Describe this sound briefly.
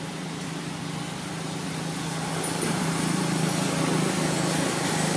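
A steady low engine hum over background hiss.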